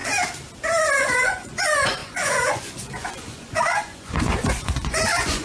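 A small puppy giving a run of short, high whines and yips, some sliding up and down in pitch, while it tugs at a plush toy. Near the end there is scuffling mixed in as it scrambles about.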